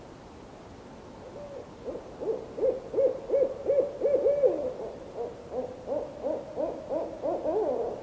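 An owl hooting: a long, quick series of short hoots, about three a second, starting about a second in, with a second, lower voice joining in during the later hoots.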